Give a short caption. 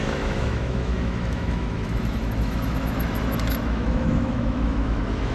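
City street traffic, with a motor vehicle's engine running close by in a steady low hum.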